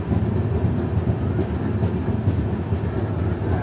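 Cholan Superfast Express passenger train running along the track, a steady low rumble of the coaches' wheels on the rails.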